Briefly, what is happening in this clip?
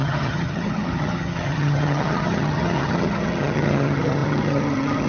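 Late-1970s Ford pickup's engine under full load, pulling a weight-transfer sled on dirt.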